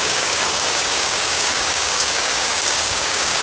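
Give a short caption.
Steady rain falling: an even hiss of many drops, with scattered sharper drop ticks and no change in strength.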